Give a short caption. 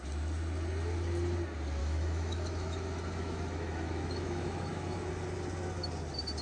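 Heavy diesel earthmoving machinery working dirt.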